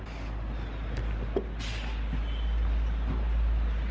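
Wind buffeting a phone's microphone: a deep rumble that builds up over the first couple of seconds and stays loud, with a few faint knocks as the phone is swung around.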